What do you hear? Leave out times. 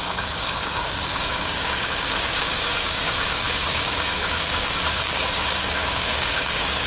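Thin strips of flank steak sizzling in hot olive oil in a skillet as more strips are laid in, a steady high frying hiss that grows louder as the pan fills.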